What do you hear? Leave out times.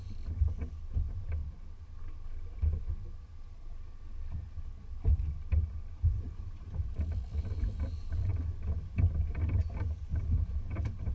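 Low rumble of wind on the microphone and water slapping against a small boat's hull at sea, with irregular knocks and thumps.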